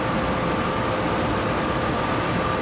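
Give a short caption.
Kaohsiung MRT Red Line metro train at the platform, with a steady running hum and a few high steady tones from its equipment.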